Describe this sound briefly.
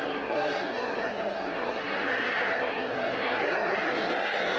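Mitsubishi F-2 fighter's F110 turbofan run up to takeoff thrust.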